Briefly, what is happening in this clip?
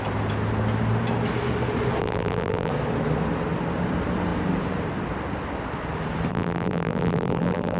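Steady city road traffic from a busy street.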